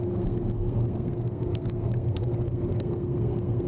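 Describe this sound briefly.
Ryko Softgloss Maxx rollover car wash's dryer blowers running, heard from inside the car: a steady rush of air with a constant whine.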